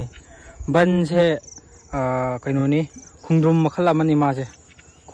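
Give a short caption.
A man talking in short phrases over a steady high-pitched insect trill that runs unbroken underneath.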